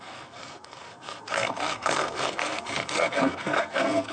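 Serrated bread knife sawing through a crusty loaf: a quick run of rasping strokes that begins about one and a half seconds in.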